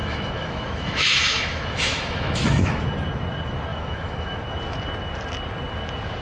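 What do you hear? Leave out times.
Norfolk Southern diesel freight locomotives idling steadily at a distance.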